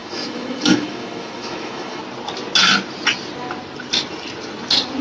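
About five short knocks and clinks of stainless steel plates and a small steel bowl, the loudest about three seconds in, amid the quiet sounds of rice and chicken curry being eaten by hand.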